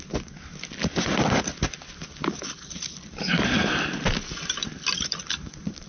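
Rustling, crunching and a scatter of sharp clicks as sticks of dry kindling are picked up and handled beside a small, newly lit campfire. The loudest rustles come about one and a half and three and a half seconds in.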